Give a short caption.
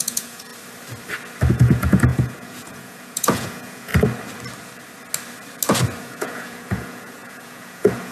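Computer keyboard being typed on in short, irregular runs of keystrokes with quiet pauses between.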